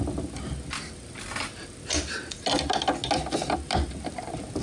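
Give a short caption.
LEGO bricks and plates handled and pressed onto a model, making scattered, irregular plastic clicks and light clatter.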